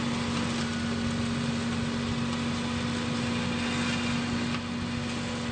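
Compact tractor running steadily under load, driving a 175 cm hammer-flail mower that is cutting through tall dry grass and weeds. It makes a constant hum with one strong steady tone over a rushing noise from the spinning flails.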